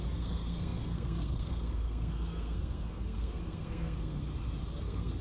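Steady loud low rumble inside a moving bus: the bus's running gear and road noise, with street traffic around it.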